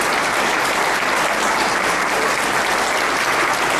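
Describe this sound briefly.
Audience applause: dense, even clapping that breaks out at once and holds steady throughout.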